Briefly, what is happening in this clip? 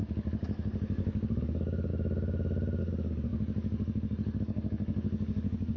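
Motorcycle engine running steadily while being ridden.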